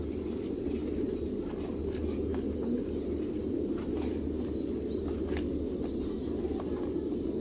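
A flock of caged domestic pigeons cooing together in a constant low chorus, with scattered sharp clicks through it.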